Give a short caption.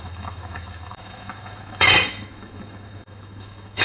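Broth boiling in a pot, a faint steady bubbling over a low hum. Dishes and utensils clink and knock against the pot now and then.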